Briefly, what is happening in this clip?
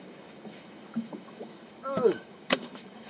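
Gill net being hauled into a small boat and fish picked from it: scattered clicks and knocks of net, fish and gear against the hull over a low steady wash.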